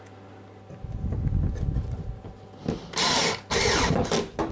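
Cordless drill-driver driving a small pan-head screw through a plastic clip into a pre-drilled hole in a wooden board, in two short bursts about three and four seconds in, after a low rumble.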